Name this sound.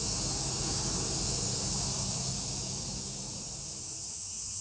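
cicada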